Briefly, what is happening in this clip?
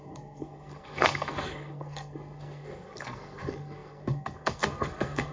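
A person chewing and biting fish and chips, with irregular crisp crunches. A faint steady hum lies underneath.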